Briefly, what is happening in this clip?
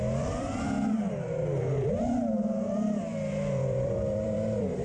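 Armattan Rooster FPV quadcopter's four Cobra CP2207 2450KV brushless motors and propellers buzzing, heard from the camera on the quad itself.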